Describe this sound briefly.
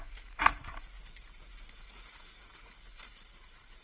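Snowboard sliding and scraping over snow, heard through a pole-mounted GoPro: a steady rushing hiss broken by clusters of sharp knocks and bumps in the first two thirds.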